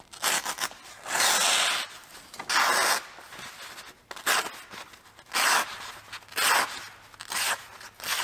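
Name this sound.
knife sharpener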